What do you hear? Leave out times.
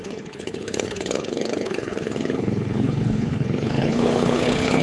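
Scratch-built mini bike's small engine running as it is ridden along the street, with a rapid steady putter.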